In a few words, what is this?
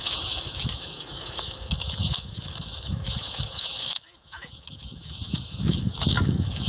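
horse hooves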